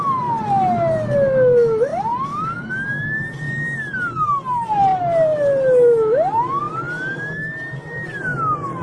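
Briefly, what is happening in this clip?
Police car siren wailing: each cycle climbs quickly.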